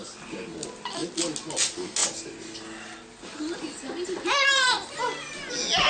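A baby's high-pitched squeal about four and a half seconds in, wavering for about half a second, followed by a shorter, fainter one; low voices murmur in the background.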